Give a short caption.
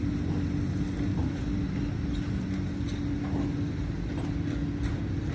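A freight train of Falns-type self-discharging hopper wagons rolling past as it departs.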